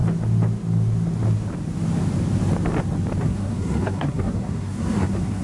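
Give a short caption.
Motor boat under way: the engine's low drone with water rushing and foaming along the hull, and wind buffeting the microphone.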